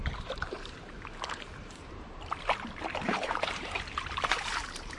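Shallow creek water splashing and sloshing in quick irregular bursts, busiest in the second half, as a just-caught rainbow trout is handled on the line, over the stream's steady flow.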